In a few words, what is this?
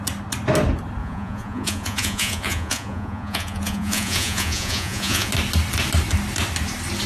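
dog claws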